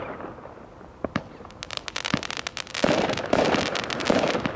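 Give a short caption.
Great Grizzly Tidal Surge 25-shot consumer firework cake firing shot after shot.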